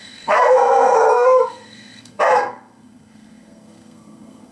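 A dog-like howl about a second long, followed by a shorter, fading yelp about two seconds in.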